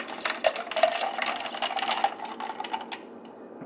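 Juice being poured from a plastic bottle into a plastic tumbler, with a run of small clicks and knocks; the pour stops about three seconds in.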